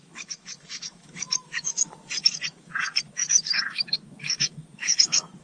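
Blackbird nestlings begging for food: a rapid chorus of short, high squeaky cheeps that grows denser and louder from about two and a half seconds in, as an adult comes to the nest.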